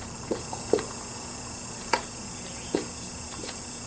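Light clicks and taps from a small brake fluid bottle being handled at the motorcycle's front brake master-cylinder reservoir while fluid is poured in, about five in all, the loudest a little after two seconds in. Under them runs a steady high-pitched drone.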